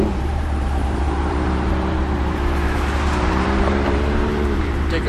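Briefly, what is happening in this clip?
Cars accelerating away one after another, their engines revving up and down.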